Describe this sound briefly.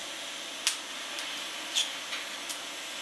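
MIG welding arc hissing steadily as a stainless handrail is tack-welded at the bottom of the stairs.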